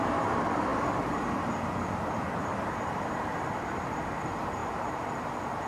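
Steady rumble of vehicle traffic going by, swelling slightly in the first second or two, with no horn sounding. A faint high insect trill pulses steadily underneath.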